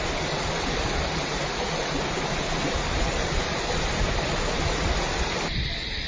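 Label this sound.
stream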